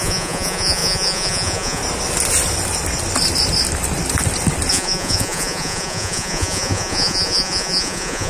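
Night insects chirping faintly in a steady, high, pulsing trill, with a single sharp click about four seconds in.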